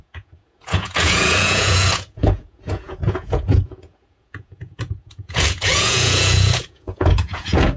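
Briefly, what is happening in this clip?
A power drill-driver backing screws out of a drill's gear housing.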